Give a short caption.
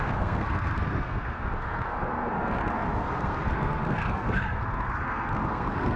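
Road traffic on the bridge: a steady noise of cars and tyres passing, with a heavy low rumble.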